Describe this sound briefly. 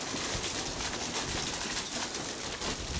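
Hail and rain pelting a wooden deck: a loud, dense, steady clatter of countless small impacts.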